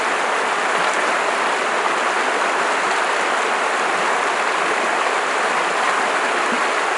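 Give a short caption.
Shallow rocky stream running over stones: a steady, even rush of water.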